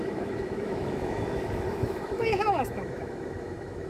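PKP SM42 'Stonka' diesel-electric shunting locomotive running as it moves away, its engine drone slowly fading. A short pitched call sounds about two and a half seconds in.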